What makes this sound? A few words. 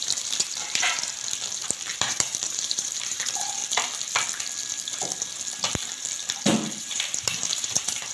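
frying fish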